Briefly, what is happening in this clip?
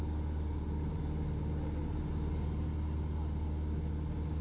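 Piper PA-28's piston engine and propeller droning steadily in cruise, heard from inside the cockpit.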